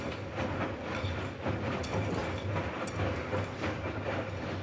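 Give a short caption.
Arçelik front-loading washing machine tumbling a load of laundry in water during the intermediate rinse: the drum motor runs with a steady low hum and a whine, over irregular sloshing and the soft thumps of wet clothes dropping in the drum.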